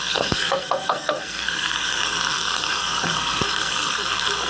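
Washed rice emptied from a plastic bowl into a pot of pumpkin frying in garlic and oil: about six sharp knocks in the first second and a half as the bowl taps the pot, over a steady sizzle.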